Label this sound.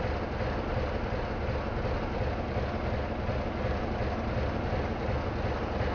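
diesel locomotive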